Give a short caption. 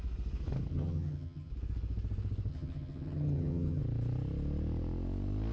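Motorcycle engine heard from on board while riding, its pitch rising and falling over and over as the rider rolls the throttle on and off and changes speed through the lanes, over a steady low rumble.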